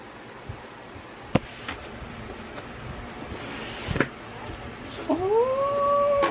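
Cardboard mailer box handled and opened on a desk: a few sharp knocks and taps, then near the end a squeal that rises in pitch and holds for about a second before cutting off.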